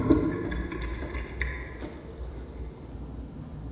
Sound effects > Objects / House appliances
WATRPlmb-Distant Sink, Turn On, Run, Off, Drain Nicholas Judy TDC
A sink turning on, running, turning off and draining in distance.